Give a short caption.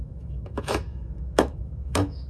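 A few sharp clicks and knocks as a Western Electric Model 500 rotary telephone's handset is lifted off its cradle.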